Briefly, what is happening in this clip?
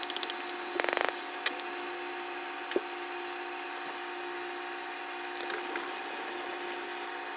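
Small clicks, a short rattle and a tap from paint cups and pens being handled on a wooden table, with a brief rustle later on, over a steady hum. The audio is sped up.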